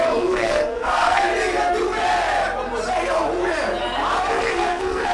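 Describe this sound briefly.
A crowd of people shouting and hollering together, many loud voices overlapping.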